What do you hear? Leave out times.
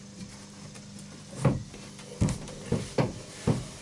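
A series of short knocks and clunks as a small lawn-and-garden house battery is handled and shifted in a wooden locker.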